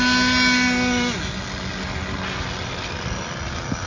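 Small glow-fuel model airplane engine (O.S. .46) held at high revs with a steady high-pitched buzz, then a little over a second in dropping in pitch and fading to a faint drone as the plane is hand-launched and flies away.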